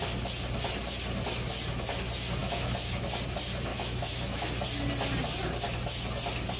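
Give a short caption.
The Virginia V's triple-expansion steam engine running, a steady low hum with an even, rapid rhythmic beat of hiss from its working strokes.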